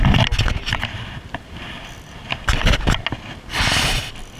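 Handling noise close to the microphone: irregular knocks and scrapes, loudest just after the start and again about three seconds in, then a short rustling hiss about four seconds in.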